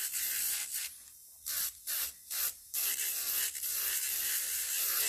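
Electric nail drill with a medium-grit sanding band running against an acrylic nail at the cuticle area to blend it: a steady high hiss over a faint motor whine. It stops and starts several times about one and a half to two and a half seconds in, then runs on steadily.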